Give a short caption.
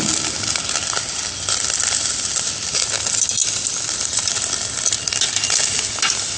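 Raw hamburger patties sizzling on a small charcoal grill over hot coals: a steady high hiss with scattered sharp pops and crackles.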